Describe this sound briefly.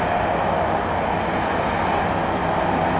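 Air Tractor AT-502XP crop-dusting plane's turboprop engine and propeller running as the plane comes along the strip and taxis up close, growing louder.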